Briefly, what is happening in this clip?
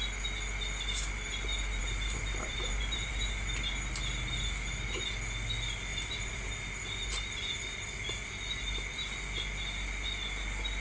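Crickets trilling steadily in the background, over a low hum, with a few faint clicks now and then.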